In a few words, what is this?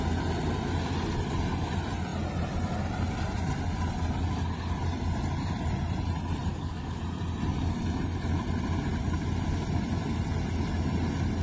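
diesel engine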